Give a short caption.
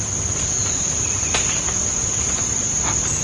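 Insects in the woods trilling in one constant high-pitched drone, with a few faint clicks.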